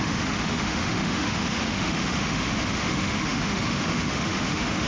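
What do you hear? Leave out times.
A waterfall rushing steadily, a loud, even roar of falling water close by.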